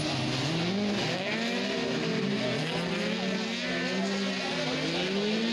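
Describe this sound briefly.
Several autocross cars racing together on a dirt track, their engines revving up and down over one another as they accelerate, shift and lift off through the corners.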